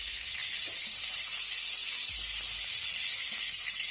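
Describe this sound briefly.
Whole tomatoes sizzling steadily in hot oil in a metal pan as they are sautéed.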